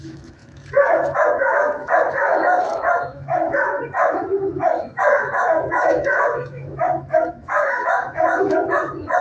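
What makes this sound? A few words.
dog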